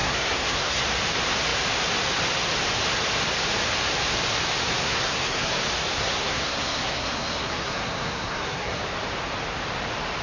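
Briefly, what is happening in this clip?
Waterfall rushing steadily.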